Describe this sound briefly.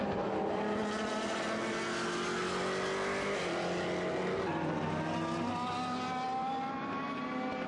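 Endurance race cars, both sports prototypes and GT cars, passing one after another at full racing speed. Their engine notes overlap and repeatedly rise in pitch as they accelerate through the gears.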